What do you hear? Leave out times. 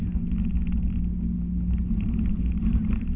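A car heard from inside the cabin while driving: engine and road noise as a steady low rumble with a constant hum.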